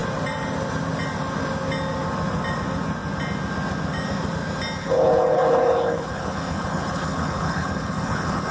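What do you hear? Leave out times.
Amtrak Genesis diesel locomotive and its train approaching and passing close by.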